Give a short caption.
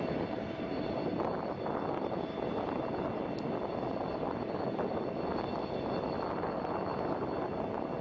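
Heavy snow-clearing machinery running steadily: a loud, even noise with a steady whine over it.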